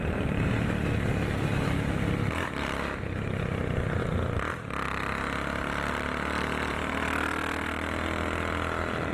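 Honda CG 150 Titan's single-cylinder four-stroke engine running loud through a short straight-through exhaust, a Biz pipe cut and welded to a 150 bend, while the bike is ridden. The engine sound dips briefly a few times.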